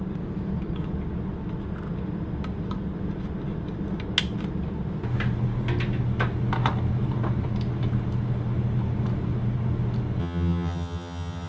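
Scattered light clicks and clatter of tools and parts being handled, the sharpest click about four and a half seconds in and a cluster a little later, over a steady low hum that gains a deeper hum from about five seconds in until near the end.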